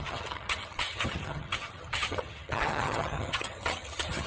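Gunfire in a firefight: scattered sharp shots and cracks, with a louder, longer blast of noise about two and a half seconds in.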